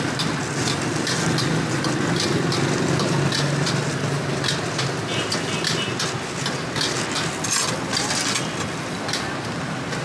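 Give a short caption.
Irregular clinks and knocks of ingredients being handled and put into a glass blender jar, over a steady engine-like hum in the background.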